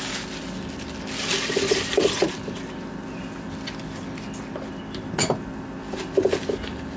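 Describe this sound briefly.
Scattered knocks and clinks of a plastic blender cup being handled and filled with kale and pineapple chunks, with a metal spoon, at irregular intervals.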